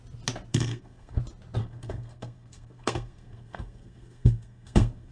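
Irregular clicks and taps of hands and a cutting blade working at the seals along the side of a metal Panini Flawless card briefcase, with two heavier knocks on the case near the end.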